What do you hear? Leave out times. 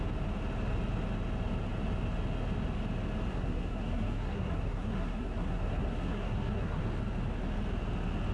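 Helicopter in flight heard from inside the cabin: loud, steady engine and rotor noise with a constant high whine.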